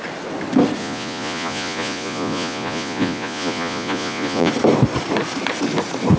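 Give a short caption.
A felt whiteboard duster rubbing across a whiteboard, with a few soft scattered knocks.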